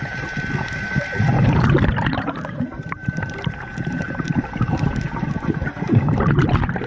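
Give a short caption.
Scuba diver breathing underwater through a regulator.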